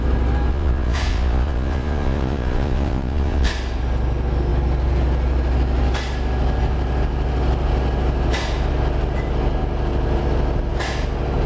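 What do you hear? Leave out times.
Machinery of a biomass gasification power plant running.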